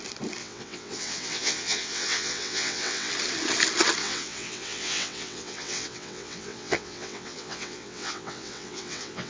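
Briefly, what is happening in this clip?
Tissue paper rustling and crinkling while a leather handbag and its inner pockets are handled.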